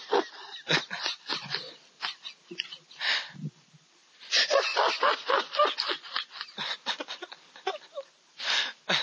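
Men laughing hard over a video call: runs of rapid ha-ha pulses, about five a second, twice, broken by breathy wheezing gasps for air.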